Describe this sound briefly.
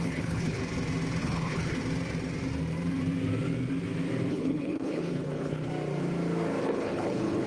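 All-aluminum 427 big-block Chevy V8 with a hydraulic roller cam running on an engine dyno: it idles.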